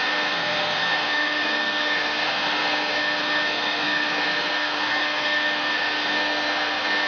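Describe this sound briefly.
CNC router machine running: a constant blower-like whir with a steady hum and a higher whine held under it.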